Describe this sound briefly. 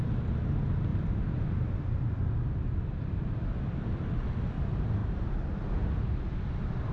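Road traffic: cars, minivans and motorbikes passing on a wet street, over a steady low rumble, with several vehicles swelling louder as they go by.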